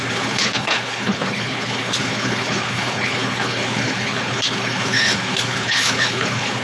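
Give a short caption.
Electric fan running with a steady hum. A few sharp clicks and knocks from tools being handled.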